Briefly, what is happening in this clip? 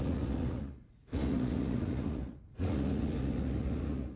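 Hot air balloon's propane burner firing.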